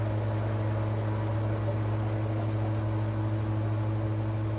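Steady low electrical hum with an even hiss behind it: constant background noise of the recording setup, unchanging throughout.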